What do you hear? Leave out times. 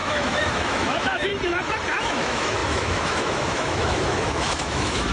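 Strong storm wind from a tornado gusting loudly over a phone microphone, with indistinct voices underneath.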